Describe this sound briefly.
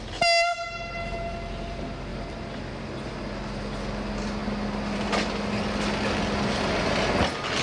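Two coupled Siemens Desiro VT642 diesel multiple units.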